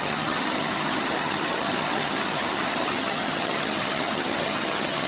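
Small stepped waterfall pouring over a rock ledge into a pool: a steady rush of water.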